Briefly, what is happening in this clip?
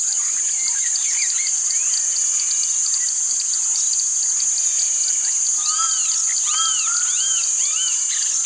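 A chorus of insects and birds: an insect's steady, high-pitched trill runs without a break under many short, repeated bird chirps.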